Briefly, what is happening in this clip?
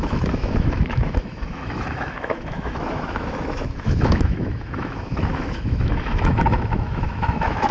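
Enduro mountain bike running fast down a rough gravel trail: tyres rolling over stones and the bike rattling, with scattered sharp knocks and wind rushing over the microphone.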